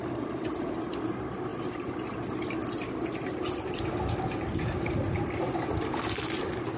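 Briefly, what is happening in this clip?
Steady sound of running or falling water.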